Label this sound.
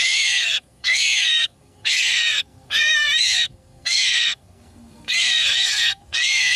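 myna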